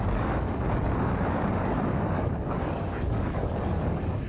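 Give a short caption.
Kawasaki Ninja sport bike's engine running under way, a steady low drone mixed with wind rushing over the microphone.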